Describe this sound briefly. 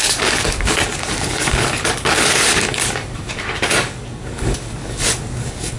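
Fabric rustling and swishing in repeated strokes as a large white cloth is shaken out and handled.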